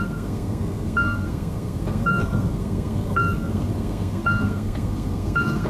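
Hospital heart monitor beeping steadily: a short high beep about once a second, seven in all, over a low hum.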